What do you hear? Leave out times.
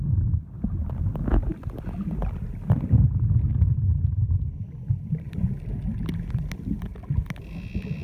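Muffled underwater sound picked up through a submerged camera.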